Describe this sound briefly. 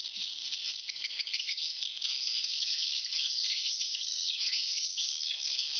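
Dense, continuous, high-pitched twittering of swiftlets from a swiftlet lure-sound recording, the kind played in swiftlet houses to draw the birds in to nest.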